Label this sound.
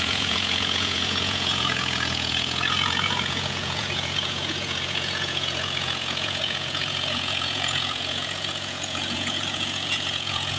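tractor engine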